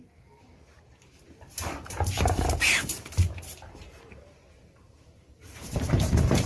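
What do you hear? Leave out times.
Kombai dog playing rough with a cloth floor mat.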